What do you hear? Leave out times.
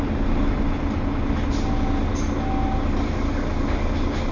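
Mercedes-Benz Citaro city bus running, a steady low drone of engine and road noise.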